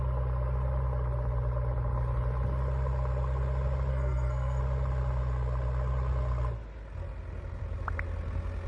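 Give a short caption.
Steady engine running sound, an even idling drone, while the toy excavator digs.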